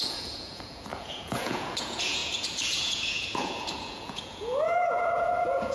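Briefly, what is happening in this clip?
Tennis ball being hit with rackets and bouncing on a hard court during a rally.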